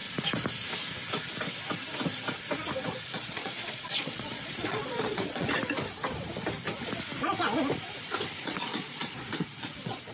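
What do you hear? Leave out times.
Scattered sharp clicks and taps of a knife against a wooden chopping board as small red onions are peeled and trimmed.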